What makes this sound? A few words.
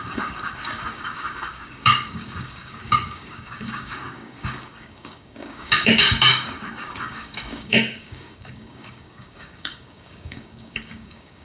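cutlery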